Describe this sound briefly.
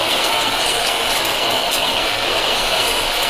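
Puri deep-frying in a kadai of hot oil: steady sizzling and bubbling of the oil, with a few faint pops.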